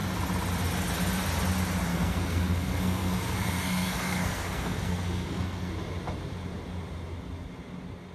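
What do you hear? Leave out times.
Great Western Railway Class 158 diesel multiple unit pulling away from the platform and passing close by, its diesel engines running under power.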